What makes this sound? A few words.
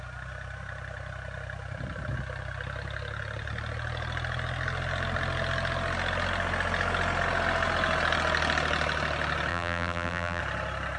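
tractor engine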